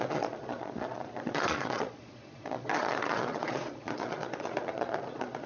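Plastic ball rattling and clattering around the plastic track of a Bergan Turbo Scratcher cat toy as a cat bats at it: two bursts of rapid clicking, the second starting about three seconds in after a short lull.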